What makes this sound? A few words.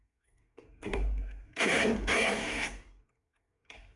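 power driver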